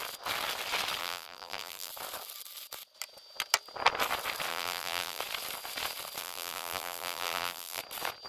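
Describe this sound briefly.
Stick (arc) welding on a steel truck chassis: irregular crackling.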